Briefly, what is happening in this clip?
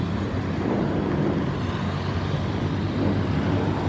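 Boeing 737-800 with CFM56 turbofan engines flying over, heard as a steady distant jet roar with a slowly wavering tone.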